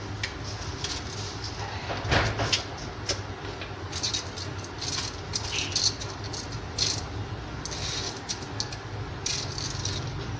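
A hand spreading and levelling soaked glutinous rice in a metal steamer tray: grains rustling and scraping against the metal in irregular strokes, with a couple of louder clatters about two and a half seconds in.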